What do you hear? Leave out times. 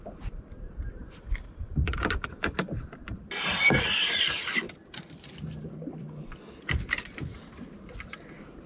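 Fishing gear being handled on the deck of an aluminium bass boat: scattered knocks, clunks and clicks.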